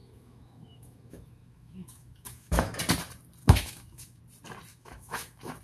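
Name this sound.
basketball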